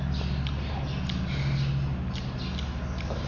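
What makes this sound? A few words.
eating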